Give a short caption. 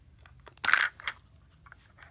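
Hands handling a Zuru 5 Surprise Mini Brands plastic capsule and its wrapper: scattered light plastic clicks and crinkling.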